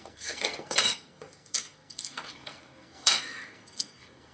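Steel spatula clinking and scraping against small steel bowls and a wok as jaggery is scraped into the wok. It makes a handful of short, sharp metallic clinks, loudest about a second in and again a little after three seconds.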